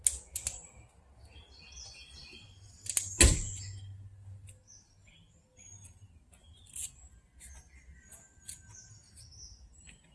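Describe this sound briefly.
Birds chirping, with scattered sharp clicks and knocks.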